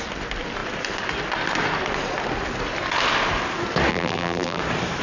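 Ice hockey play in a rink: sharp clacks of sticks on the puck, then a loud bang about four seconds in that echoes around the arena.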